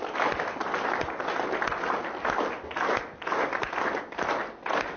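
Large audience clapping together without a break: many hands clapping at once.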